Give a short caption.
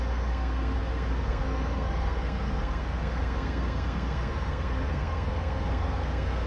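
A heavy engine runs steadily with a deep rumble over rushing water.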